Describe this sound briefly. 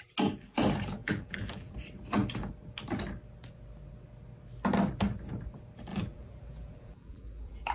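Large plastic toy building blocks clicking and knocking together as marble-run pieces are handled and pressed into place, in irregular clusters.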